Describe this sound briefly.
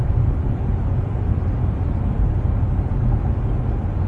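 Steady low road and engine rumble of a moving SUV, heard from inside the cabin.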